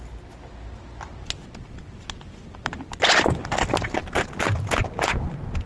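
Clear plastic binder sleeves crinkling as photocards are slid into their pockets and the plastic pages handled: a few faint ticks, then from about three seconds in a quick run of loud crinkling strokes.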